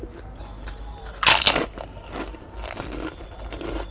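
Eating sounds: one loud crunchy bite about one and a half seconds in, then softer chewing and crackling.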